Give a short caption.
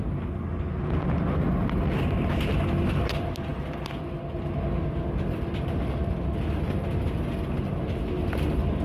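Scania N230UD double-decker bus heard from its upper deck while on the move.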